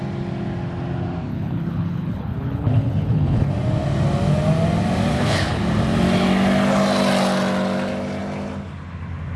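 Car engine running, then accelerating hard from about three seconds in with a rising engine note, easing off near the end.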